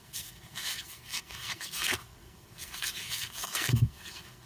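Stiff paper cards rustling and sliding against each other as they are handled and flipped through, in several short soft bursts, with a low thump about four seconds in.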